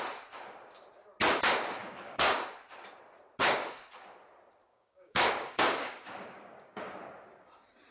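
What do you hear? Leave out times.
Ruger SR22 .22 LR pistol firing CCI Stinger high-velocity rounds.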